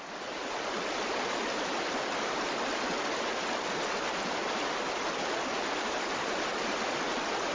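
Shallow rocky stream running over stones, a steady rush of water that fades in over the first second.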